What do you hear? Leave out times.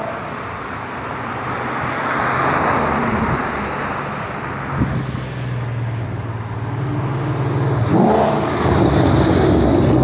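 Cars pulling out of a parking lot one after another, their engines accelerating past.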